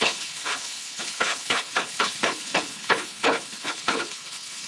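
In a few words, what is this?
griddle cooking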